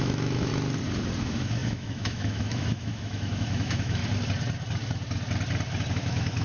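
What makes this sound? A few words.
motorcycle engine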